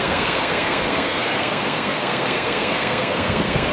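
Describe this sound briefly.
Steady rushing noise of ocean surf breaking on a reef, a constant wash that swells a little now and then.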